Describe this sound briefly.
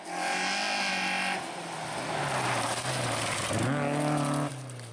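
Rally cars driving hard past the microphone one after another on a gravel stage, their engines revving up and dropping in pitch again and again through gear changes.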